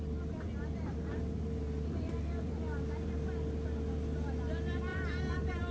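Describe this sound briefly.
John Deere crawler excavator's diesel engine running steadily as it works, with a few sharp knocks.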